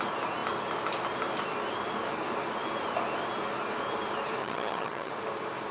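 Massage mattress vibration and kneading motors running with a steady hum and a faint whine that rises and falls in pitch about every half-second; the whine stops about five seconds in as a new setting is selected on the remote.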